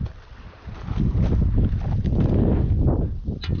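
Wind buffeting the microphone: a gusty low rumble that drops away briefly about half a second in, then returns, with a few faint clicks scattered through.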